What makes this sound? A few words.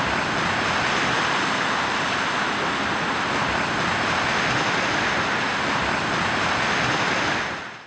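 noise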